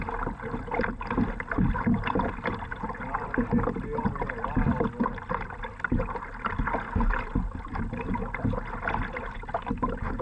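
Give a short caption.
Choppy lake water slapping and splashing against a moving kayak's hull close by, an irregular run of small splashes over a constant wash of water.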